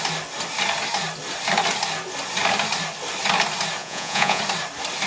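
Simple Pump linear bearing link drive and its DC gear motor running direct off a solar panel, working the pump rod in a steady repeating mechanical clatter of about one cycle a second over a low motor hum.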